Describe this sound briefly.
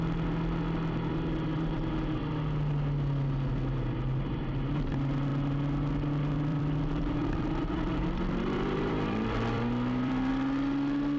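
Motorcycle engine heard from a camera mounted on the bike during a track lap.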